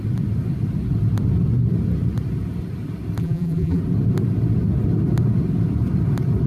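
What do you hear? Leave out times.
A rainstorm heard from behind a window: a low rumble that swells and fades, with faint ticks of raindrops striking the glass.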